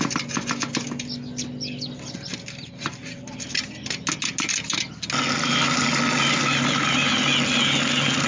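Small metal tool scraping and clicking against a rusty bicycle hub, the scrapes louder about three and a half to four and a half seconds in. A little past halfway it cuts to water running steadily from a tap into a tub.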